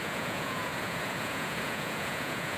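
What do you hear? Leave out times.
Waterfall: water pouring over a rock ledge and churning white over the rocks below, a steady heavy rush.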